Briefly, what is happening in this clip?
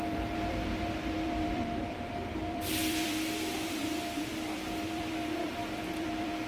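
Subway car interior running noise from a PMSM-driven Seoul Line 5 train: wheels on rail under a steady motor hum, with the traction inverter's whine rising in pitch as the train picks up speed.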